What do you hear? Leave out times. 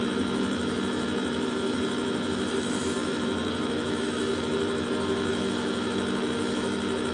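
Steady hum with several held tones, unchanging throughout, coming through an old CRT television's speaker.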